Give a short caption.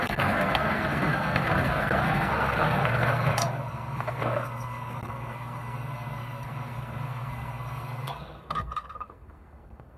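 A few light clinks as coffee beans are tipped into the hopper.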